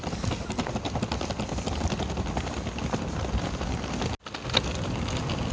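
Hard-shell wheeled suitcase rolling over brick block paving: a rapid, continuous clatter of the small wheels knocking over the joints between the bricks, with a brief break about three and a half seconds in.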